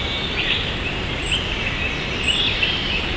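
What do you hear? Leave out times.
Forest ambience.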